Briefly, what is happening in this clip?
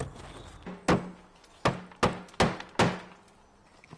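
Rubber mallet striking the hardened salt crust of a salt-baked whole salmon, with crunching and cracking as the crust breaks apart.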